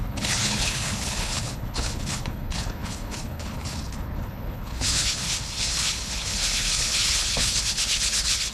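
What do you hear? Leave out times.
Dry gravel and sand being shaken and rubbed through a 2 mm prospecting sieve.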